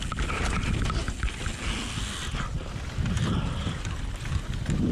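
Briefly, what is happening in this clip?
Mountain bike descending a loose gravel and dirt trail: wind buffeting the microphone over the sound of tyres rolling and the bike rattling on the stones.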